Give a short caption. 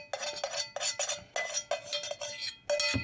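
A utensil clinking and scraping against a metal saucepan in a quick, irregular series of strikes as curry udon is emptied out, the pan ringing after each hit.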